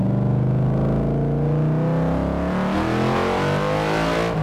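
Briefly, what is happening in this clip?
Ford 5.2-liter V8 of a Factory Five Type 65 Coupe-R race car, heard from inside the cabin.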